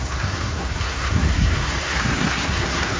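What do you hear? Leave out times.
Car tyres rolling over a wet, muddy gravel track in rain, a steady low rumble under a dense crackle of grit and water.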